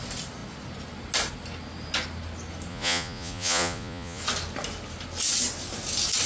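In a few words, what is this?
knocking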